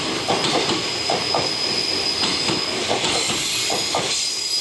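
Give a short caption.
Loaded Koki container flatcars of a long freight train rolling past, their wheels clattering in a steady rhythm over the rail joints.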